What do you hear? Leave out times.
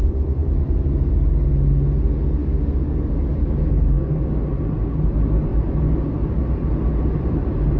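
A car driving along the road: a steady low rumble of engine and tyre noise.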